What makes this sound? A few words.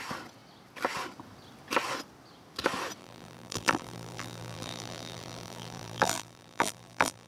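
sizzling food, knife chopping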